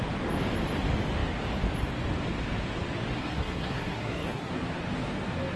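Steady road traffic noise: vehicles running along a town street.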